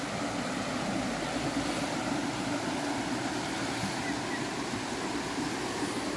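Steady rush of river water at a weir with a fish pass.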